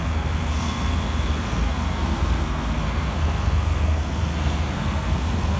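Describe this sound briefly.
Heavy toll-road traffic of trucks, buses and cars passing on wet asphalt: a steady, loud drone of engines and tyres.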